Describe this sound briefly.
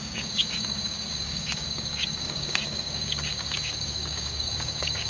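Strawberry poison frogs calling.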